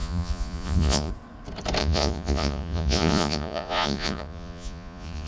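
Irregular knocks, clanks and rattles of gear being handled and moved about, loudest in the middle, over a low rumble.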